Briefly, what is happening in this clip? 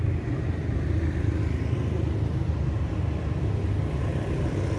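Road traffic going by on a street: a continuous low rumble of vehicle engines and tyres, with engine notes rising and falling as vehicles pass.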